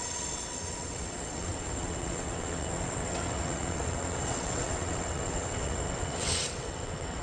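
Norfolk Southern diesel-electric locomotives rumbling past at low speed, with a steady high-pitched whine or squeal over the engine sound. A short hiss comes about six and a half seconds in.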